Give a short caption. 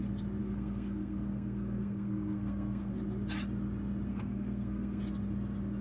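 A kitchen knife tapping on a hard cutting board as peppers and onions are chopped.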